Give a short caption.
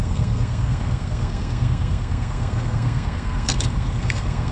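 A steady low rumble and wind noise on the boat.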